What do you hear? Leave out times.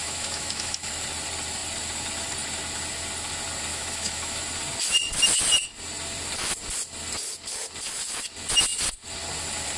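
A small lathe running steadily, spinning a pool cue while a drill bit bores the hole for the joint pin.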